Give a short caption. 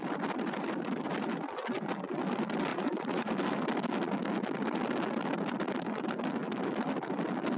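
Loud, steady wind rushing over the microphone of a camera held out of a moving vehicle, mixed with the vehicle's road noise.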